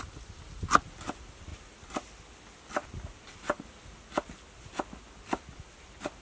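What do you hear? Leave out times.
Cleaver slicing ginger and lemongrass on a wooden chopping board.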